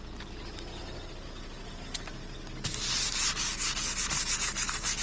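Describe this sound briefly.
Ice being scraped off a car windshield with a plastic document sleeve, in fast, gritty strokes.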